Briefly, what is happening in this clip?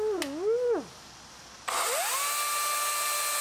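Atlas 80-volt brushless battery chainsaw revved with no load: a short trigger pull whose whine rises and wavers.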